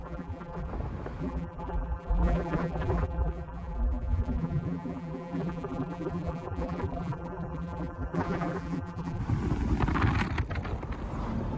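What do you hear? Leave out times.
Road noise inside a moving car's cabin: a steady low rumble of tyres and engine, with a few louder swells of rushing noise.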